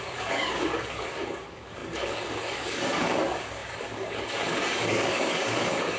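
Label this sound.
ocean waves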